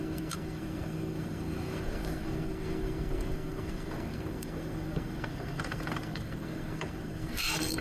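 Steady low hum and water lapping at the boat's hull, with scattered light clicks. About seven seconds in, the rod is set on a bass and the spinning reel's drag starts to buzz as the fish pulls line.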